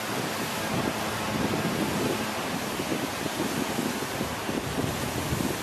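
Steady rush of river water running over rapids, with wind buffeting the microphone in uneven low gusts.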